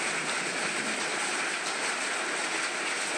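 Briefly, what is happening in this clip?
Loud, steady rain falling, an even hiss that holds without a break.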